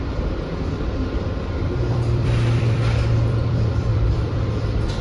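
Interior cabin noise of a 2023 New Flyer XE40 transit bus under way: a steady low road rumble, with a low hum coming in about two seconds in and a brief hiss soon after.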